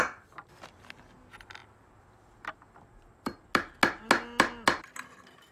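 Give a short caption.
A hammer driving nails into a wooden plank.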